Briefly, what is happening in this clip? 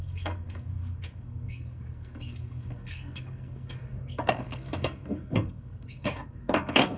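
Irregular metallic clicks and knocks of a 12 mm spanner working the bolt on a bonnet gas strut, over a steady low hum.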